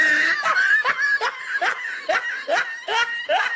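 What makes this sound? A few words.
laughter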